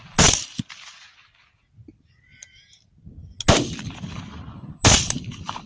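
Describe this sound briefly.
Rifle shots.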